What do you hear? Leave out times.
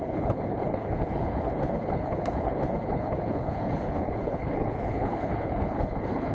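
Suzuki DR 600's air-cooled single-cylinder four-stroke engine running under way with steady wind rush.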